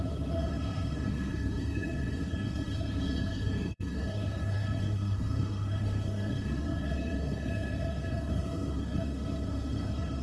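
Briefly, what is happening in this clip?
Helicopter in flight heard from inside the cabin: a loud, steady drone of engine and rotor with several constant whining tones on top.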